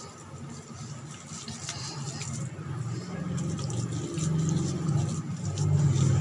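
Hands scooping and pressing a moist ground beef and chana dal mixture into a shami kabab patty: soft squishing and patting that grows louder toward the end.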